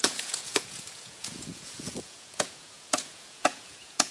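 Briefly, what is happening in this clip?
A short bladed hand tool chopping into the soil and roots among dry leaves at the base of small trees.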